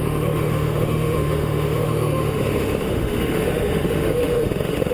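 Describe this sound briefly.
Go-kart engine running at a fairly steady pitch as the kart drives on snow, heard close up from a camera mounted on the kart.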